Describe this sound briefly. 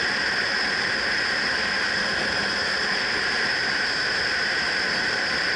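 Steady wind rush over a helmet-mounted action camera on a motorcycle at road speed, with a constant high whistle running through it.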